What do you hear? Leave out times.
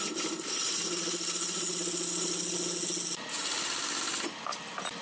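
A tool working spinning wood on a lathe.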